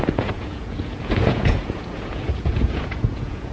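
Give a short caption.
Handling noise: a string of soft knocks and rustles as the camera is picked up and moved about.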